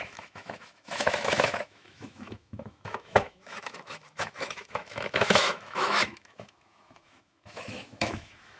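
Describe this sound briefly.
Action figure's paper packaging crinkling and tearing as the figure is unwrapped from its cardboard box, in three spells of rustling with sharp clicks and knocks of handling between them.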